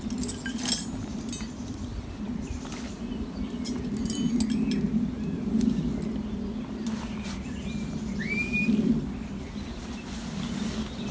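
Camping kit being unpacked and handled, with rustling and a few light metallic clinks. A single rising bird chirp comes about eight and a half seconds in, over a steady low background noise.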